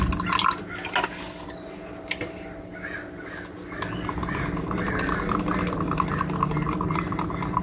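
A little water poured from a plastic bottle into a cup of paint and Floetrol, with a couple of light knocks. From about halfway, a wooden craft stick stirs the thick paint mix in a plastic cup, making faint quick scraping ticks.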